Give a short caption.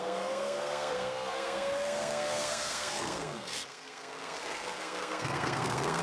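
A 4,000-horsepower drag-racing Corvette's engine revving in repeated rising and falling sweeps.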